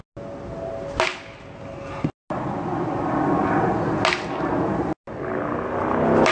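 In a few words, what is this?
baseball bat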